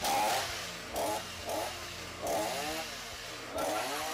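Petrol chainsaw being revved in about five short bursts, the engine pitch rising and falling with each blip of the throttle and dropping back to idle in between.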